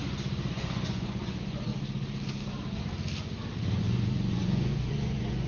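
A small engine runs steadily with a fast, even low pulse, growing louder about three and a half seconds in.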